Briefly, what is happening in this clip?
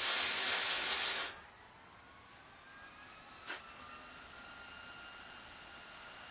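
MIG welder running a short weld bead.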